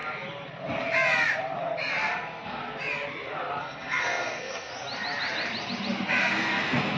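Crows cawing repeatedly, with short harsh calls spaced a second or so apart. A quick run of high chirps comes in about five seconds in.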